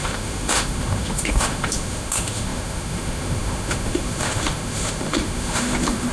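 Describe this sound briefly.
Close-miked chewing of crunchy raw salad, iceberg lettuce and red cabbage, with many sharp, irregular crunches.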